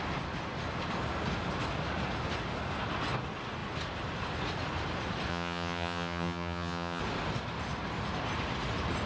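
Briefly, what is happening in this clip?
A freight train of railway tank cars rolling past close by: a steady rumble of wheels on rail, with the clickety-clack of the wheels over the rail joints.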